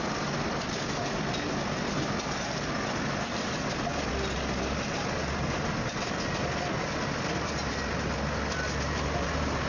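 A railway track-laying machine running steadily: a loud, dense mechanical noise over a low engine hum, and the hum grows stronger about three and a half seconds in.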